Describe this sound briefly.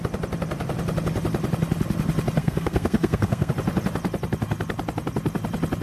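Helicopter running, a fast, steady rotor chop over a low drone.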